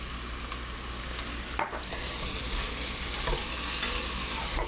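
Diced onion, carrots and celery sautéing in melted butter in a stainless steel pot, sizzling steadily while being stirred with a wooden spatula. The sizzle grows louder about two seconds in, and the spatula knocks against the pot three times.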